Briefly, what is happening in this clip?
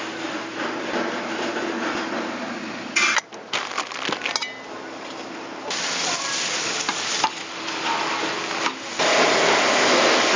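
Spicy chicken stew sizzling and bubbling in a large cast-iron cauldron-lid pan while being stirred, the sound changing abruptly several times.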